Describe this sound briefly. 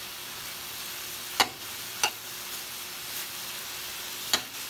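Chicken pieces, onion and ginger sizzling as they sauté in a pan, with a metal spatula clicking and scraping against the pan as they are stirred.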